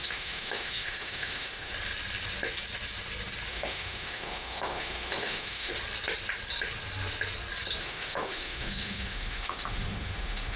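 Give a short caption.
Chopped garlic sizzling in a little hot oil in a metal wok, the sizzle starting suddenly as it is tipped in, while a wooden spatula stirs it and clicks and scrapes against the pan.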